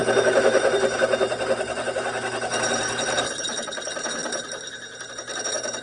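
Power tool working a thick steel steering arm, with a fast, even chattering rattle that is loudest for the first three and a half seconds, then eases off.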